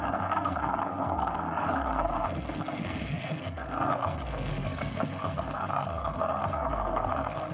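Espresso machine steam wand with a Venturi-hole outer sleeve steaming milk in a stainless steel jug, the tip deep in the milk: a steady hiss over a low pulsing rumble. The milk is heating toward temperature near the end of steaming, the jug now very warm.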